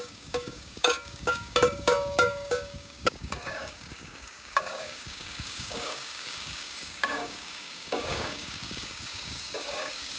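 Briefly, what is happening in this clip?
Food sizzling in a hot cast iron pan as fish is tipped in and stirred, with a utensil knocking and scraping against the pan.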